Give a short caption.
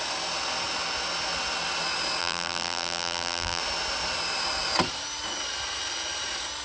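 Ryobi cordless drill boring a 5/8-inch hole through a wooden frame board with a Forstner bit, running steadily under load.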